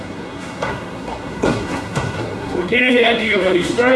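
A few short thumps and slaps of bodies, hands and feet on the dojo's foam mats as an aikido technique is demonstrated; the loudest comes about one and a half seconds in. Near the end a man's voice sounds for about a second.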